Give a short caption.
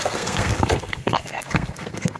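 Shallow seawater sloshing and splashing around the legs of someone wading.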